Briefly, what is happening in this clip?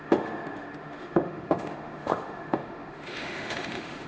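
Scattered sharp clicks and knocks from handling a stick-welding electrode holder and electrode.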